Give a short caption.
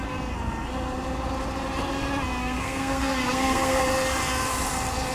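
Radio-controlled speedboat motors running at speed on the water.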